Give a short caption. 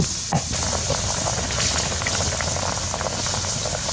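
Pestle pounding red chillies in a mortar.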